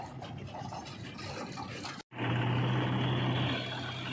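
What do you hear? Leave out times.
Diesel farm tractors drive past towing steel trailers, engines running under a steady rattle from the trailers.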